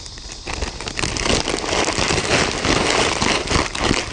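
Plastic bag crinkling and crackling as it is squeezed and kneaded by hand to mix wet carp pack bait of oats, feed pellets and creamed corn inside. It starts about a second in and gets louder and busier after that.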